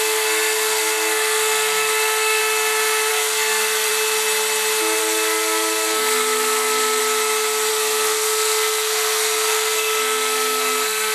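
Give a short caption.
Homemade CNC router milling a pine board.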